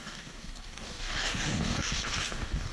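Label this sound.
ice breaking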